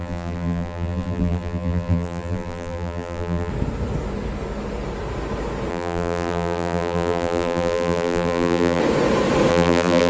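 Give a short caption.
Container freight train hauled by a Siemens Vectron electric locomotive passing through a station.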